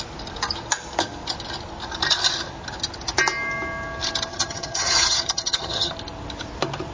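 Rubber air hose being handled on a steel spring-driven hose reel: scattered clicks and knocks, and the hose rubbing and sliding over the sheet-metal drum. About three and a half seconds in, a knock sets off a metallic ringing tone that fades over about three seconds.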